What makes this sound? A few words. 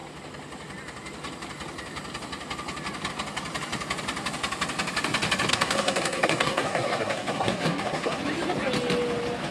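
miniature train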